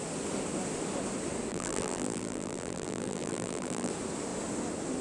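Sea surf: waves breaking and washing in over a concrete-block sea wall as a steady rushing sound, with a brighter wash about two seconds in.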